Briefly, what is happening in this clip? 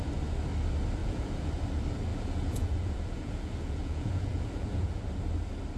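Car riding at highway speed, heard from inside the cabin.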